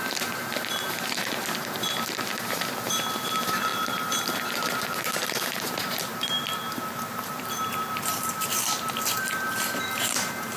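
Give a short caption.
A white-tailed deer chewing and crunching food: a long run of soft, irregular crunches and clicks.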